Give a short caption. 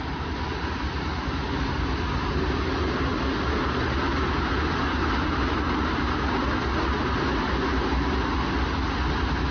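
Alstom NS-93 rubber-tyred metro train running between stations, heard from inside the car.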